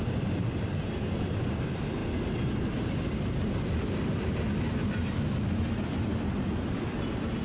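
Double-stack intermodal freight train's well cars rolling past, a steady loud rumble of steel wheels on rail.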